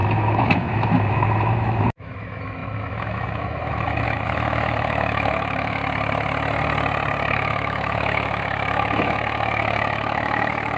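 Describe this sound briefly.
Tractor and backhoe diesel engines idling with a steady low hum and a few sharp clicks.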